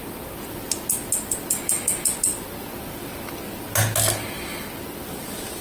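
Small metal lock parts being handled: a run of about eight light clicks over a second and a half as the DOM IX Twido plug and its small steel pins are worked, then two louder knocks close together about four seconds in, as pins and plug come out onto a wooden tray.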